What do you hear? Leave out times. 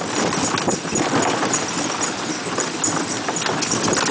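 Hooves of a pony pulling a small horse-drawn cart, clip-clopping along the road at a steady pace.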